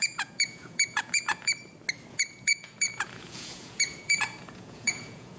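French bulldog puppy chewing a squeaky plush toy, setting off a quick, irregular run of short, high squeaks, with a brief pause partway through.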